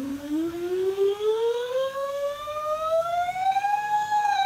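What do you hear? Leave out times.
A woman's singing voice doing a vocal siren warm-up.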